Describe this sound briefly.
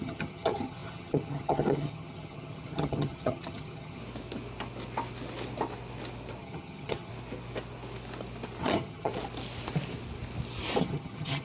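Scattered clinks, knocks and scrapes of a Cadillac Fleetwood's metal engine oil cooler line being twisted and worked out from behind the radiator.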